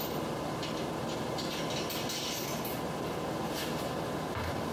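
Light metallic clinks and rattles of bolts and steel tubing being handled while a steel hitch cargo carrier is put together, with one sharper knock a little before the end, over a steady background hiss.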